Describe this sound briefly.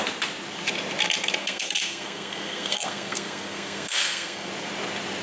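Cordless electric ratchet running bolts down on an automatic transmission's valve body: two runs.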